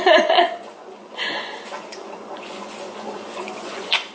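A short, high vocalisation for about a second, its pitch bending up and down. Then a brief hiss, and one sharp click near the end.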